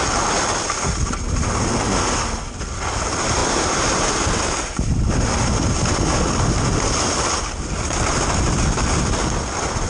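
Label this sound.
skiing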